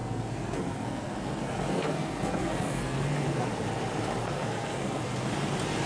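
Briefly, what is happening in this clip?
2010 Range Rover driving slowly over a dirt and rock off-road track, its engine running at low speed, with a few light clicks from the surface. The sound grows gradually louder as the vehicle draws near.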